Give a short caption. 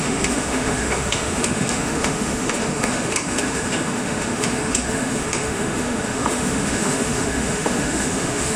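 Chicken pieces and tomato sauce sizzling in a nonstick frying pan while a wooden spatula stirs them.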